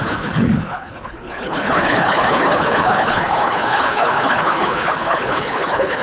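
Studio audience laughter that dips briefly after a short low thud about a second in, then swells again and carries on as a steady wave of laughing.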